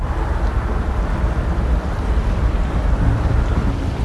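Steady low rumble of wind and a boat's engine out on open water, starting abruptly just after the start. A low engine hum becomes clearer near the end.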